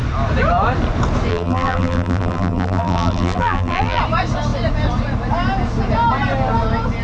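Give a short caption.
Engine of an open-sided safari truck running steadily.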